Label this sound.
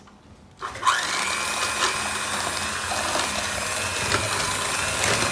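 hand mixer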